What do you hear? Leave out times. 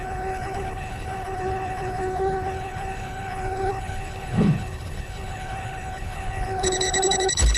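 Small quadcopter drone's propellers buzzing with a steady high hum.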